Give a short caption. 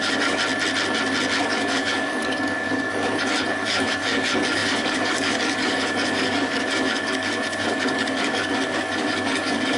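Pillar drill running with a steady whine while a 5 mm bit drills holes in an aluminium plate.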